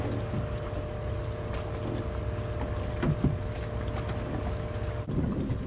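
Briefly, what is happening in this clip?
Fishing boat's engine idling with a steady hum, with wind on the microphone.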